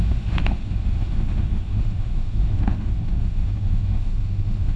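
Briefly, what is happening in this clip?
Renault Clio driving along a rough dirt track: a steady low rumble of engine, tyres and road noise, with a few sharp knocks from the car going over bumps.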